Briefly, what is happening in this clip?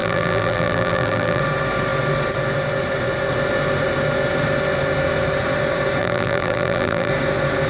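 South Bend Nordic 15 metal-turning lathe running under power, a steady machine whine of several tones.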